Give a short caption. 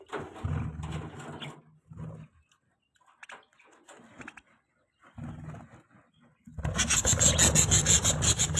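A flock of budgerigars chirping and chattering in irregular bursts.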